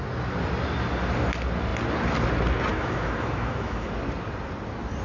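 Steady outdoor background noise with a low rumble, and a couple of faint light clicks around one and a half seconds in.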